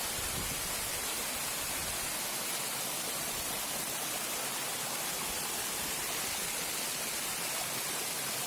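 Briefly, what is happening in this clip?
Muddy floodwater rushing and churning as it pours over a small drop, a loud, steady roar of falling water.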